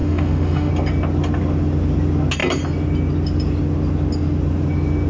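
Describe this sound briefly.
Giken Silent Piler hydraulic sheet-pile press and its power unit running with a steady low hum.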